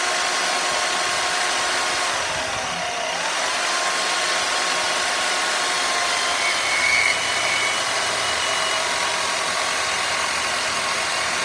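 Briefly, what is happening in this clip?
Harbor Freight portable bandsaw running and cutting into a 6061 aluminum round billet.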